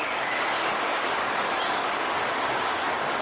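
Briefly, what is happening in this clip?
Forest ambience.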